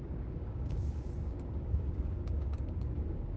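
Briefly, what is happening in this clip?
Steady low rumble of a heavy truck's engine and tyres, heard inside the cab while driving, with a few faint clicks.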